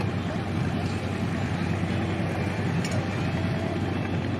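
Vintage John Deere two-cylinder tractor engine running steadily under load as it pulls a weight-transfer sled.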